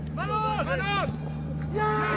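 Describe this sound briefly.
Men shouting calls during football play.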